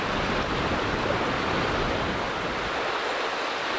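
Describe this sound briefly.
Steady wash of distant sea surf.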